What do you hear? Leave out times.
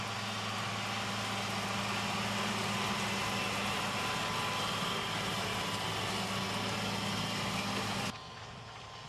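Large farm tractor's diesel engine running steadily under load as it pulls a planter with tillage units through the soil. It fades for a while.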